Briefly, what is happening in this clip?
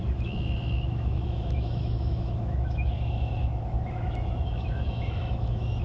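Marsh wildlife calling.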